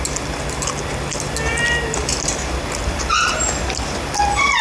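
Cats meowing for food, drawn by the smell of the meat: a couple of short meows, then a longer one near the end.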